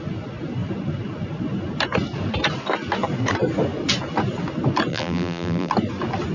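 Computer keyboard keys and mouse buttons clicking irregularly, about a dozen sharp clicks starting about two seconds in, over a steady low background hum.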